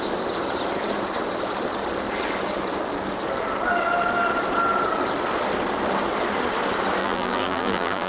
Girardot, Cundinamarca, Colombia - Amanece Girargot 5:45 am
Recorder placed in front of my window.